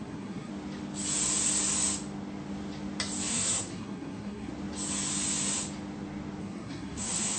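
Aerosol can of hard-hold hairspray spraying in short hissing bursts of about a second each, four times, with a fifth starting near the end.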